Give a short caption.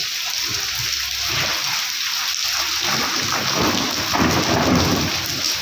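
Heavy rain pouring steadily, with low rumbles of thunder swelling and fading several times.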